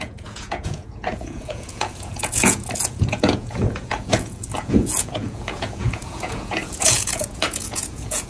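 Adult Great Pyrenees gnawing a bone: irregular crunching and cracking bites, the loudest about two and a half seconds in.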